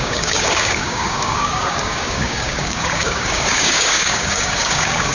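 Water sloshing and splashing around a camera floating just above the surface of a lazy river, with a louder splash about three and a half seconds in.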